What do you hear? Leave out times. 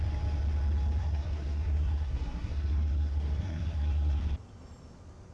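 Freight train rolling past close by: a loud, steady low rumble of the cars following a CN locomotive.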